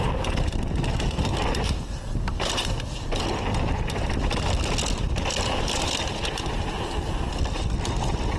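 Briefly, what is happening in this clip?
Downhill mountain bike descending a dry dirt trail at speed: continuous rolling noise of knobby tyres on packed dirt and loose gravel, wind on the microphone, and sharp knocks and rattles from the bike over bumps and landings several times.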